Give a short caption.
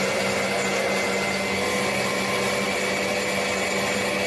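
Workshop machinery running steadily: a motor's hum and whine over a noisy wash. Its pitch and tone shift abruptly several times.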